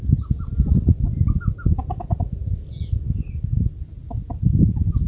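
Chickens clucking, scattered short clucks with a quick run of them about a second in, over a louder, uneven low rumble.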